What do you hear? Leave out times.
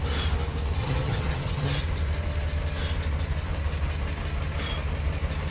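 A boat engine idling steadily with an even low throb.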